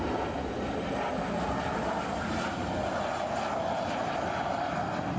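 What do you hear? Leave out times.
Jet engines of a Boeing 737-500 airliner on landing approach overhead: a steady rushing noise with a high fan whine that wavers slightly in pitch.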